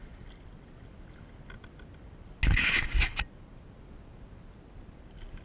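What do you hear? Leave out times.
Handling noise on a kayak: light scrapes and clicks.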